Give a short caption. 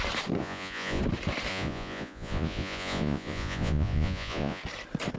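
Wind buffeting the microphone in uneven low rumbling gusts, over the scuffing of wide hunting skis and felt boots moving through snow.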